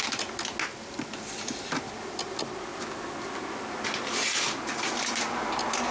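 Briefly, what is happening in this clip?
Irregular clicks, taps and rustles of a motorcycle helmet and its plastic trims being handled, coming in scattered clusters.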